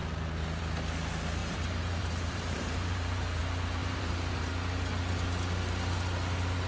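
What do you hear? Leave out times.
Massey Ferguson 385 tractor's four-cylinder diesel running steadily under load, driving a Çel Mak forage harvester through the PTO shaft as it chops berseem and blows it into a trailer.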